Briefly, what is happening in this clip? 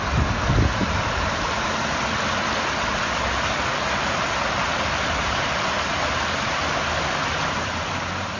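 Creek water running over a shallow rocky riffle, a steady rushing noise.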